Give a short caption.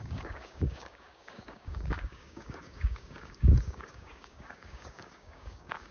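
Footsteps on a dry dirt trail, uneven and irregular, with a few louder thumps.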